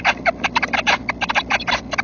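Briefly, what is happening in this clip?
Red-breasted nuthatch nestlings begging with loud, rapid, buzzy calls during an adult's feeding visit.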